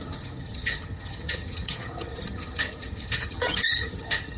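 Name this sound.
parakeet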